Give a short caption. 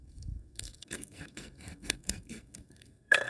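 Knife scraping the scales off a whole raw fish lying on a metal tray: quick series of four to six sharp scraping strokes, with short pauses between the series.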